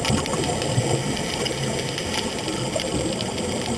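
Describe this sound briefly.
Underwater ambience heard through a camera's waterproof housing: a steady, muffled rush of water, mostly low, with faint scattered clicks.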